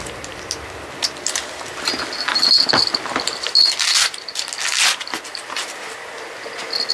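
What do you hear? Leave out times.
Cat scrambling out of a fabric pet carrier: rustling of the carrier's cloth with scattered clicks and light knocks from its metal clips and straps.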